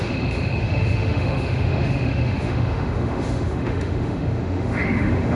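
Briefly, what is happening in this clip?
Seoul Subway Line 5 train braking into the station behind the platform screen doors. A steady low rumble eases off as it slows to a stop.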